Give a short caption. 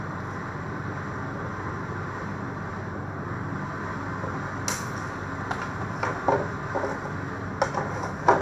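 Screwdriver work on a wooden switch board.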